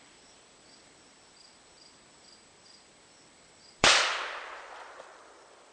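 A single shot from a Sears, Roebuck Model 101.1380 .410 bolt-action shotgun: one sharp, loud report about three and a half seconds in that rings out and fades over a second or so.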